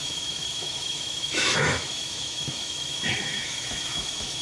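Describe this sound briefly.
Whirlpool built-in dishwasher running.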